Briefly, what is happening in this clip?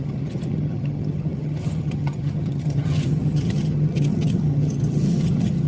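Open-air ambience of a large crowd standing in silence on a paved square: a low steady rumble with faint murmur and scattered small clicks and shuffles.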